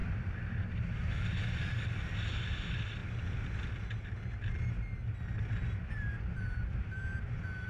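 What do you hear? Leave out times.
Paraglider variometer beeping, its pitch slowly rising and falling with the rate of climb, over wind rushing on the microphone.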